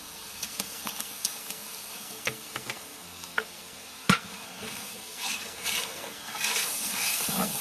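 Fish heads frying in spiced masala in a pan, stirred with a spatula: scattered knocks of the spatula against the pan with one sharp clack about halfway, and sizzling that grows louder near the end as the fish fries.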